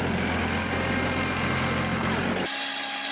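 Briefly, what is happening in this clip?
New Holland TC33D compact tractor's diesel engine running steadily as the tractor moves, with a strong low hum.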